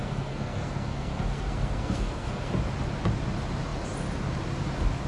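A large cylindrical combine air filter element being pushed into its plastic housing: a few faint knocks and scrapes, the loudest near the end, over a steady low mechanical hum.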